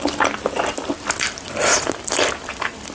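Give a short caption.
Close-miked crunching and chewing as crispy fried chicken drumsticks are bitten into and eaten, with many irregular crackles and several louder crunches along the way.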